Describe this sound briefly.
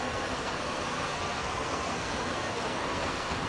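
Steady, even cockpit noise of a Cessna Citation XLS business jet in flight: the rush of air and engine sound heard inside the flight deck.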